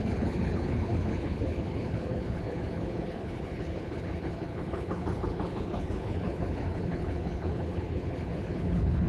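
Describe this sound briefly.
Freight train of autorack cars rolling past, its steel wheels running steadily on the rails.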